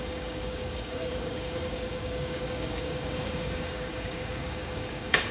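Steady hiss with a constant hum from the kitchen's extractor hood and cooking hob while a pan of vegetables fries. Near the end come two sharp clinks of a metal ladle against a steel mixing bowl.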